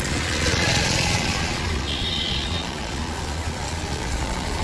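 A Maruti Suzuki Swift's engine running as the car pulls away, with a steady low rumble throughout.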